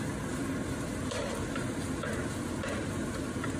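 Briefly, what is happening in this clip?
Egg, prawns, bacon and garlic sizzling steadily in hot oil in a pan on a gas burner while being stir-fried with a wooden spatula and tossed. A few sharp knocks of spatula and pan.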